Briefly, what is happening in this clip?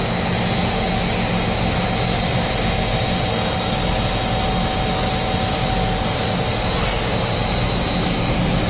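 Steady hum inside a Kawasaki Heavy Industries C151 MRT carriage standing at a station platform, with a faint high whine above it.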